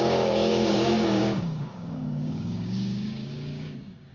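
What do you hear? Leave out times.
BMW E30's swapped-in 4.0-litre V8 revving hard while drifting. The pitch climbs and falls as the throttle is worked, with tyre squeal over it. It drops back briefly a few times, holds high for a long stretch.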